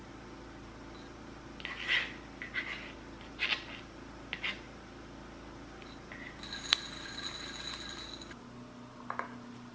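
A kitchen knife tapping and scraping on a cutting board as food is chopped, a few separate taps, over a steady air-conditioner hum.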